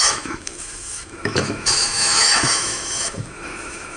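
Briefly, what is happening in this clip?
Metal bench plane taking shavings off wood in repeated push strokes. Each stroke is a short hiss of the iron slicing the surface, about a dozen in all, unevenly spaced with brief pauses.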